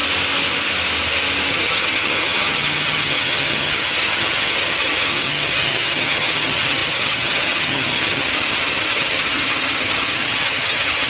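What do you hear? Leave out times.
Steady machine noise: a continuous hiss with a low hum underneath, unchanging throughout.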